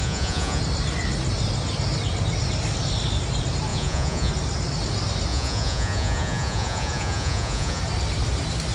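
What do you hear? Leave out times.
Outdoor yard ambience: small birds chirping now and then over a steady low rumble.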